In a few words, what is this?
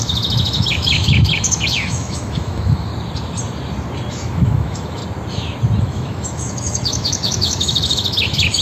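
songbird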